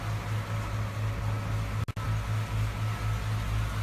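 Steady low mechanical hum from a catamaran's onboard machinery, heard inside the cabin under a light hiss. It cuts out for an instant about two seconds in.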